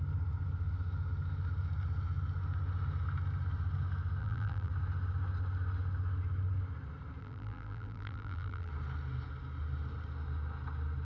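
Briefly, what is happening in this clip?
A steady low engine drone, as heard aboard a running vehicle.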